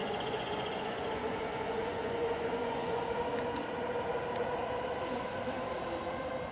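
KiHa 40-series diesel railcar running at the station, a steady rumble with an engine and drive hum that rises slowly in pitch.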